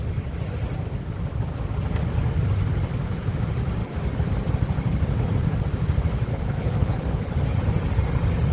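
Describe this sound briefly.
Steady wind rumble on the microphone from riding a Honda Click 125i scooter.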